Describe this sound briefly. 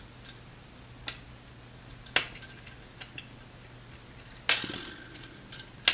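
Small metal clicks and clinks as steel circle hooks and a nickel titanium wire leader are handled and set against a desktop, about seven sharp ticks at uneven intervals.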